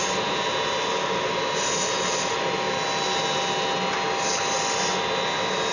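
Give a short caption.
Fingers rubbing and smoothing white filler on a walleye mount's head.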